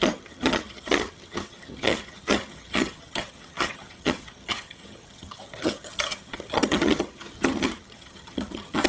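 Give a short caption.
Hard clear ice being bitten and chewed.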